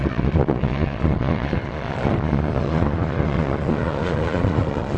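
Jet engines of a Boeing 737 airliner on final approach with its landing gear down: a steady, loud rushing noise with a fluttering low rumble.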